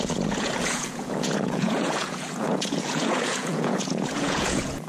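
Oars of a small inflatable raft dipping and pulling through lake water in quick strokes, about one a second, with splashing and light knocks. The strokes stop shortly before the end.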